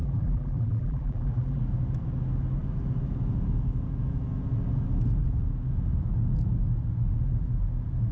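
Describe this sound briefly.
Inside the cabin of a 1997 Toyota Mark II Grande 2.5 (JZX100) on the move: its 2.5-litre straight-six engine and tyres make a steady low drone and road rumble. A few faint ticks are heard along the way.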